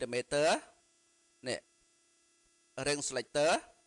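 A man's voice speaking in short bursts over a faint, steady electrical hum from the recording chain.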